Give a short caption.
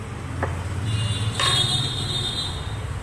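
A wooden rolling pin tapping and clicking against a countertop while a small ball of rice-flour dough is rolled out. There are about five sharp, irregularly spaced ticks over a low steady hum.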